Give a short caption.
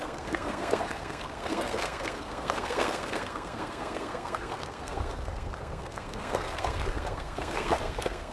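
Aquarium water trickling and gurgling, with many small irregular splashes and plops at the surface.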